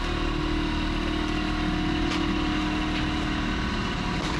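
An engine running steadily at idle, with a couple of short knocks or clicks.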